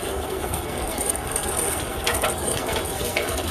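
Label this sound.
vehicle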